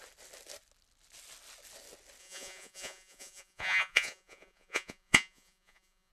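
Plastic wrapping crinkling and tearing as a Funko Soda vinyl figure is unwrapped, followed by a few sharp clicks and knocks of hard plastic being handled and set down on the desk.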